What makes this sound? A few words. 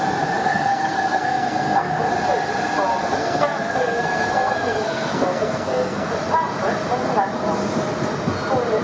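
electric train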